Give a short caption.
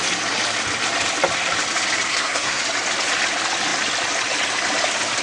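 Water running and splashing steadily through a Gold Cube gold concentrator, with a few light clicks.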